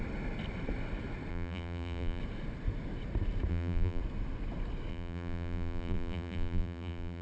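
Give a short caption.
Water lapping and sloshing against a plastic kayak hull as a steady hiss, with a few sharp knocks.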